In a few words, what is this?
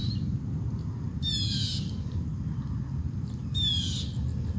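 bird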